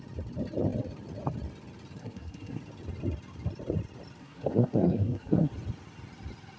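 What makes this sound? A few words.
wind noise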